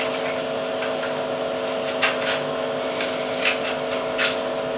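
A hand peeler scraping the skin off an apple in a handful of short strokes, over a steady low hum.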